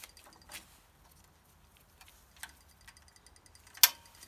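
Rubber heated hand grip being twisted onto a snowblower handlebar: faint scattered ticks and rubbing over a low hum, with one sharp click about four seconds in.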